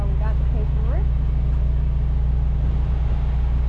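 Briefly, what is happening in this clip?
Semi-truck diesel engine running steadily at low speed, heard inside the cab as a loud, even low drone.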